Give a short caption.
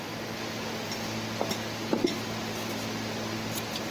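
Steady hum of a workshop fan.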